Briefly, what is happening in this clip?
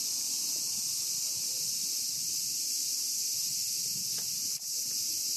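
Steady, high-pitched chorus of insects shrilling without a break.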